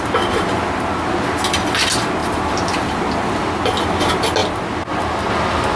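A few scattered soft clicks and taps, the sharpest nearly four and a half seconds in, as a bearded dragon bites at chopped strawberry in its food dish with metal feeding tongs held against the dish. A steady background hiss runs underneath.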